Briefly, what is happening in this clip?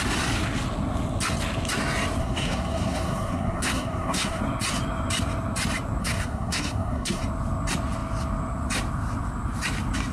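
Hand work on wood.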